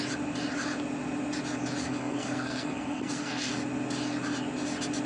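Pencil scratching on paper in short, uneven strokes as small details are drawn, over a steady low hum.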